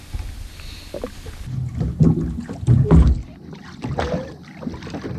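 Handling noises as a gurnard is unhooked and held over a rubber landing net on a jet ski: scattered clicks and light knocks, with a cluster of louder low thumps about two to three seconds in.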